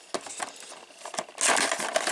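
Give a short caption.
Cardboard box and clear plastic blister tray rustling and scraping as an action-figure box is opened and its tray slid out: a few short scrapes.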